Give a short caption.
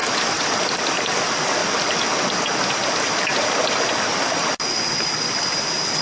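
Steady rushing of a shallow, rocky stream.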